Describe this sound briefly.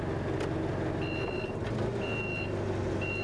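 Engine of a forklift unloading a delivery, running steadily.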